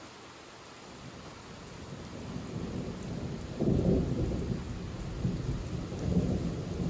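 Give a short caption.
Steady rain falling, growing louder.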